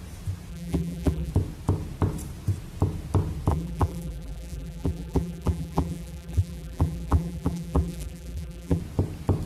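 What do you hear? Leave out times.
Coloured pencil tapping small dots onto paper.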